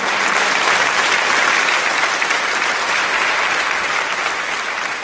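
Audience applauding, a steady clatter of many hands that dies down near the end.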